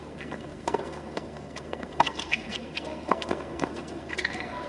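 Tennis rally on a hard court: sharp strikes of the ball off racquets about a second apart, the loudest about two seconds in, with players' footsteps and shoe squeaks between the shots.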